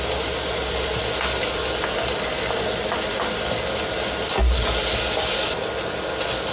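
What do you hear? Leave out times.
Meat sizzling as it fries in a ceramic-coated pot, with a wooden spoon stirring and scraping against the pot.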